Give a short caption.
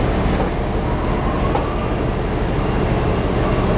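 Steady loud rumbling noise with a hiss over it, heard on the balcony of a ship under way, with no distinct events.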